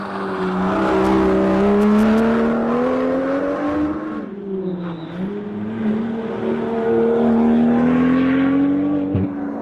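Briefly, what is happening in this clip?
BMW M2's turbocharged straight-six at race pace, revving up through the gears with sharp drops in pitch at each shift and when lifting off for corners, repeated over several bends.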